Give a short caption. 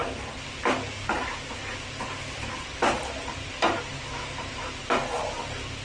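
Spatula stirring thick barbecue sauce in a nonstick pan, scraping and knocking against the pan at irregular intervals, over a low sizzle and a steady low hum.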